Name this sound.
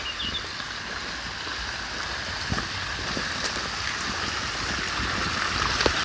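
fountain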